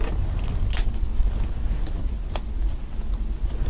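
Small screwdriver working the terminal screws of an electrical switch block to free its wire leads: low handling noise with two sharp clicks, one about a second in and another a second and a half later.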